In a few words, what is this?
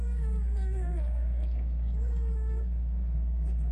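puppy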